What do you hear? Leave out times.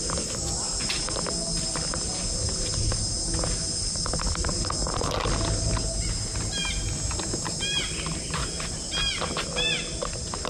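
Steady high-pitched drone of insects.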